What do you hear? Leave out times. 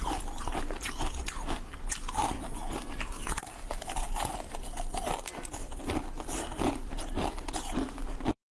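Close-miked biting, crunching and chewing of hard frozen ice treats.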